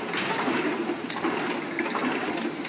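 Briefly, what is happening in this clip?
Automatic play dough flow-wrapping machine running, with a steady, rhythmic mechanical clatter as it wraps and seals the clay portions.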